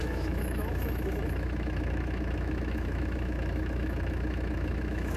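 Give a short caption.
Land Rover Defender's engine idling steadily.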